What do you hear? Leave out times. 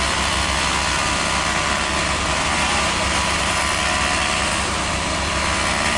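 Concrete mixer truck's diesel engine running steadily at a constant speed.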